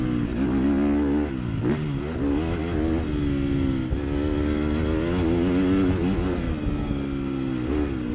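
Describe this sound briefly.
KTM 250 SX-F's four-stroke single-cylinder engine revving hard and dropping back over and over as it accelerates, shifts up and rolls off for corners and jumps around a motocross track, heard close up from the bike itself.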